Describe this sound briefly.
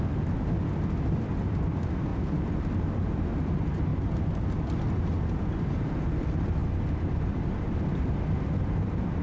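Steady low rumble heard inside the cabin of an Airbus A380 taxiing, its engines at taxi power and its wheels rolling over the taxiway.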